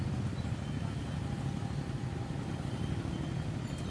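Road traffic moving slowly past at close range: car, pickup truck and motorcycle engines running in a steady low rumble.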